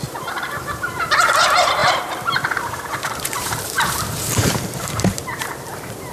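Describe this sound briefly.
Wild turkeys calling.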